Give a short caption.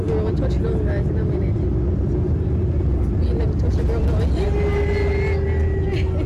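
Jet airliner landing, heard from a cabin seat by the wing: a loud, steady rumble of engines and runway noise.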